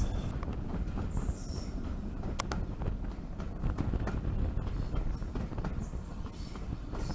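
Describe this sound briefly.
Steam-hauled heritage passenger train heard from an open carriage window: a continuous loud rumble of the carriages' wheels on the rails.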